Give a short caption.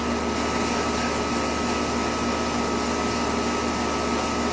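Steady mechanical hum at a constant pitch, unchanging throughout.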